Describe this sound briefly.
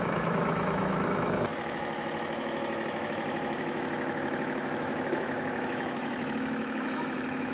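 Hydraulic press's power pack, its electric motor and pump running steadily with a hum.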